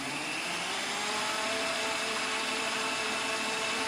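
Servo longitudinal power feed motor on a Chevalier vertical mill driving the table in rapid traverse: a steady electric whine that rises in pitch over the first second as it comes up to speed, then holds.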